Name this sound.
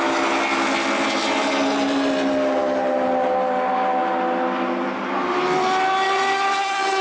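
race car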